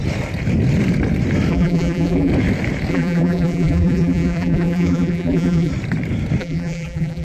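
Wind buffeting the microphone as a mountain bike rides over a gravel track, with tyre noise on the gravel and a few faint clicks.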